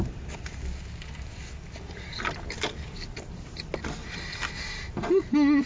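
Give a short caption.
Mostly quiet.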